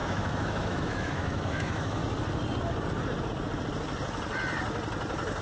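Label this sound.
outdoor ambience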